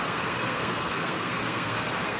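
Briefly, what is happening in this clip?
Many SD8100 water jet looms weaving polyester at about 700 rpm, making a loud, steady mechanical noise with a steady high whine on top.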